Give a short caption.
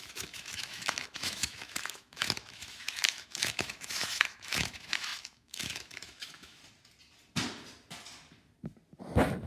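A sheet of printer paper being crumpled and crushed in the hand close to the microphone.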